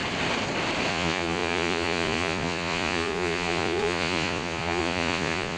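Wind blowing across the microphone over choppy sea water splashing around a ferry boat, a steady loud rush that swells and eases about once a second.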